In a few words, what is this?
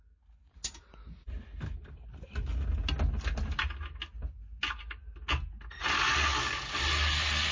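cordless ratchet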